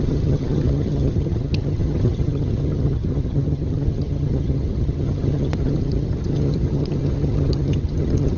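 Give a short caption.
Loud, steady wind buffeting a GoPro's microphone while it travels at road speed on a moving vehicle.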